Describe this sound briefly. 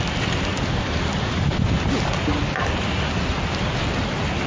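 Scattered light knocks and clicks of outdoor food preparation: a knife on a wooden cutting board and containers, a glass bowl and a spoon being handled, over a steady background hiss.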